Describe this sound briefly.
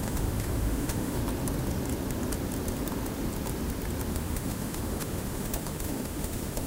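Fast typing on a computer keyboard: a faint, continuous stream of quick key clicks.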